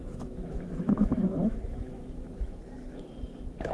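Spinning reel being cranked to bring a small bass in to the boat, over a steady low rumble, with a couple of short knocks or splashes.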